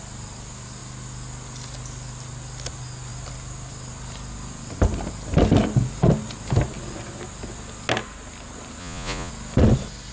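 Knocks and thumps of a battery pack and its cardboard cover being handled and set down on a plastic barrel lid: a cluster of them about four and a half to six and a half seconds in, the loudest, then single knocks near the end. Under them runs a steady high chirring of insects.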